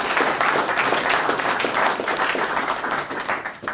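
Audience applauding: dense clapping that tails off and stops about three and a half seconds in.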